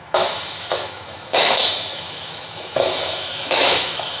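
Fidget spinners being flicked by finger on a wooden table: six sharp, irregularly spaced flicks. Each is followed by a short, fading whir from the spinner's bearing.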